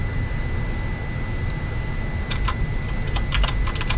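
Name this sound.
keyboard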